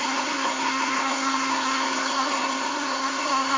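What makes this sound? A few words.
mixer grinder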